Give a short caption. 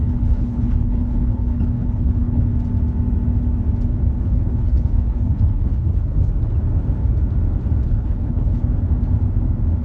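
Inside the cabin of an Airbus A350-941 rolling on the ground, its Rolls-Royce Trent XWB-84 engines at low thrust.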